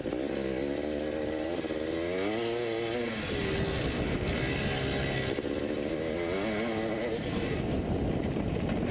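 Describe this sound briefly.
1981 Can-Am MX-6B 400's two-stroke single-cylinder engine under hard riding, its pitch rising and falling again and again as the throttle is opened and shut and the gears are worked.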